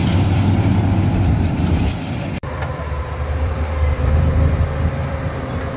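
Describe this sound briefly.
Diesel engine of heavy earthmoving machinery working on a gravel road job, its note swelling and easing with load.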